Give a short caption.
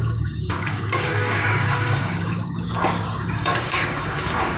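Wooden spatula stirring and turning pieces of beef in thick curry sauce in a nonstick pot, a wet scraping and stirring sound. A few sharper knocks of the spatula against the pot come at irregular moments. The beef is being braised (kosha) in the masala.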